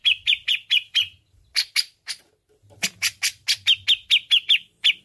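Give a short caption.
Cucak jenggot (grey-cheeked bulbul) singing in bouts of fast, sharp repeated notes and rattling trills.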